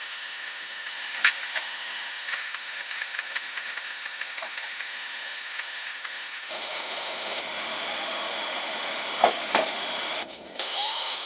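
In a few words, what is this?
welding arc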